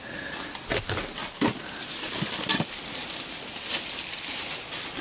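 Fish frying in a pan on a portable gas stove, sizzling steadily, with a few sharp clicks in between.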